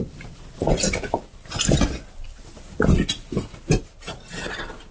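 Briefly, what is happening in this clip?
White packaging wrap rustling and crinkling as it is pulled off a cold-press juicer's plastic chamber set, with knocks and clinks of the hard plastic parts.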